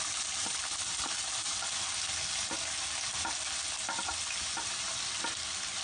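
Chopped onions sizzling steadily as they are tipped into hot vegetable oil in a nonstick kadai, with sharp clicks about every half second.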